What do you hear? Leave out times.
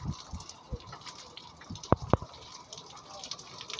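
Heavy rain with drips and splashes landing close by.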